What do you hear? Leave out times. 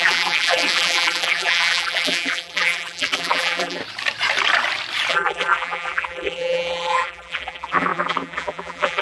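Water splashing and sloshing around a wooden canoe.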